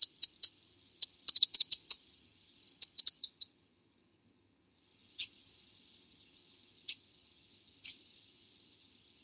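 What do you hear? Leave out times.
European robin singing.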